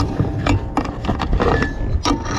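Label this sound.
chainsaw file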